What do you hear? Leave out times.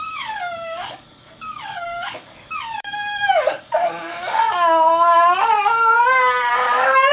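A bull terrier howling and whimpering: three short cries falling in pitch.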